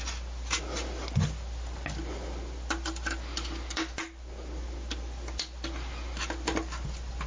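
Irregular small clicks and taps of a screwdriver tip and small metal and plastic parts as a personal cassette player's tape mechanism is worked apart by hand, the sharpest click about three and a half seconds in.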